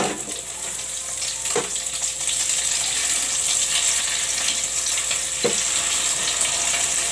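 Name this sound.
frying food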